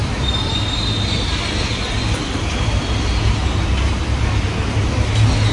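Street traffic ambience: a steady low rumble of passing road vehicles.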